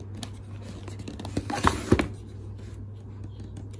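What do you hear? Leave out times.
Cardboard modem box and its packaging being opened and handled: irregular sharp taps and knocks with short crinkles and scrapes of cardboard and wrapping. A steady low hum runs underneath.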